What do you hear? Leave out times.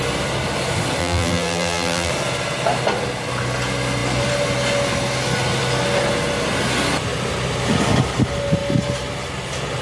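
A JCB tracked excavator's diesel engine running steadily while its demolition grab works.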